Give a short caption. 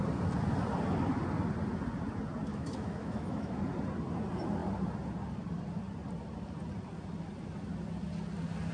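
Steady road traffic running.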